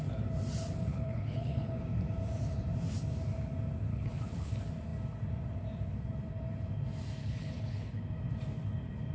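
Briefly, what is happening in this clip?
Electric commuter train running along the track, heard from inside the carriage: a steady low rumble of the wheels on the rails with a faint steady whine over it and a few light clicks.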